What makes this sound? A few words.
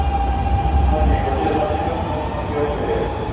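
electric train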